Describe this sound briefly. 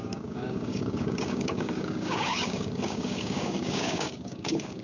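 A small engine running steadily, with the rustle and clatter of a tent groundsheet and tent poles being handled over it.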